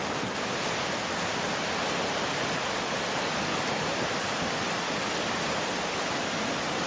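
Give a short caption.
Whitewater rapids rushing steadily: a loud, even wash of churning river water.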